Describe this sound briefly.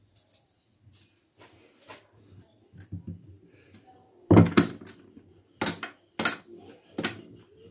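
Wooden rolling pin rolling out thin pastry dough on a marble worktop.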